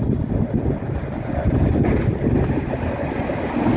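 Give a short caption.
Class 313 electric multiple unit running in along the platform, a steady rumble of wheels on rail throughout as it slows.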